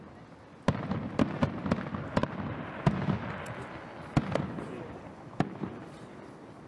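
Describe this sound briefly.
Fireworks display.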